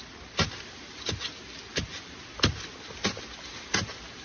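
Footsteps walking through forest undergrowth at an even pace, about one and a half steps a second, each step a short crunch with a soft thud.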